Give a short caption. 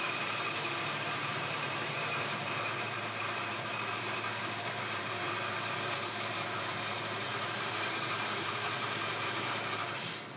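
Bandsaw cutting the corner off a hardwood case.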